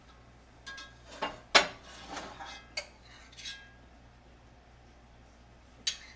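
Metal spoon scraping and clinking against the inside of an enameled cast-iron Dutch oven while scooping out cooked ground meat: a string of clinks and scrapes over about three seconds, the sharpest about one and a half seconds in, and one more clink near the end.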